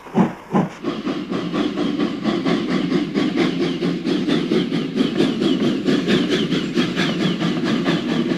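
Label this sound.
steam locomotive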